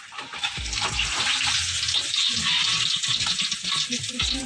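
Hot oil in a wok sizzling and crackling around a whole fried fish as it is lifted out with a slotted spatula and drained. The sizzle grows louder about a second in.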